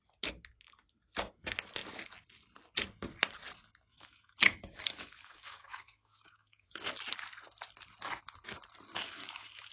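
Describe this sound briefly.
Hands kneading and squeezing a large mass of beaded slime, giving irregular wet squelches and crackling clicks.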